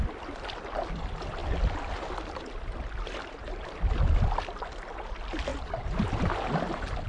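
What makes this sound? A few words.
river water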